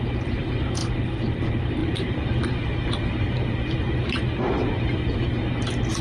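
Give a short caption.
Close chewing and soft wet squishing of fingers working rice and curry on a plate.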